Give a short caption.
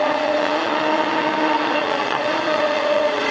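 Cat M316D wheeled excavator's diesel engine and hydraulics running steadily under load, a held droning tone that dips briefly in pitch a few times as the boom and head are worked. A couple of light ticks come in the later part.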